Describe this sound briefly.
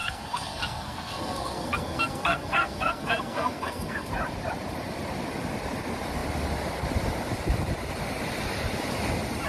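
Beagle yapping while chasing other dogs.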